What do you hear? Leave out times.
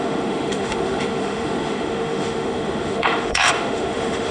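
Steady hum of running lab equipment with a few fixed tones.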